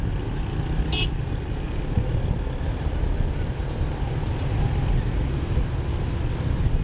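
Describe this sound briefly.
Boeing 777-300ER's GE90 turbofan engines heard from a distance as the airliner rolls out and turns on the runway after landing: a steady low rumble.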